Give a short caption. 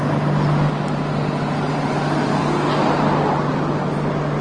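Bombardier Flexity Outlook tram running, heard from inside the car as a steady multi-tone motor whine over running noise.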